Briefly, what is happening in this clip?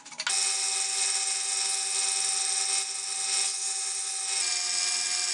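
Woodshop power tools running in a string of short takes, steady machine tones changing from take to take.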